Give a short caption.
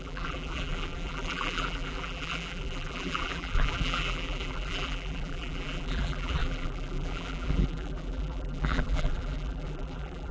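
Shallow lagoon water lapping and sloshing against a GoPro's waterproof housing at the surface, a steady wash with a couple of sharp knocks against the case.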